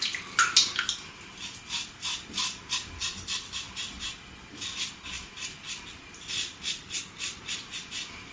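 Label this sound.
safety razor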